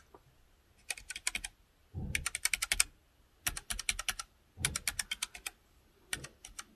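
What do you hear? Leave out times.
Keychron K3 low-profile mechanical keyboard with optical red linear switches being typed on, in bursts of rapid key clacks with short quiet pauses between.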